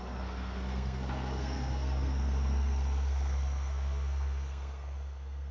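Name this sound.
vehicle engine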